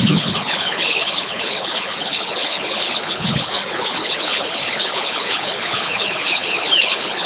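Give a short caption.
Birds chirping and twittering throughout.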